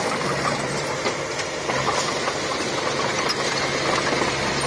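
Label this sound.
bulldozer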